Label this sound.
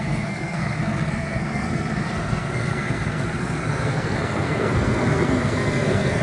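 propane burner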